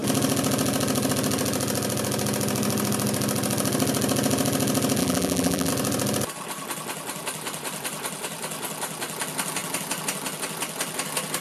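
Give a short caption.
Industrial sewing machine.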